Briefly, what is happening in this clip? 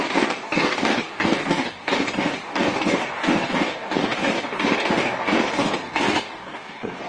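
An express train passing at high speed behind a WAP-7 electric locomotive.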